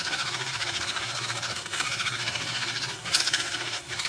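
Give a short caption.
AirCat 1870-P pneumatic impact wrench hammering on the lug nuts of a large wheel.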